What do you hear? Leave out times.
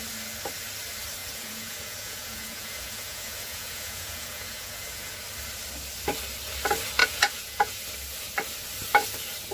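Fenugreek leaves, peas and onions sizzling steadily as they fry in oil in a pressure cooker.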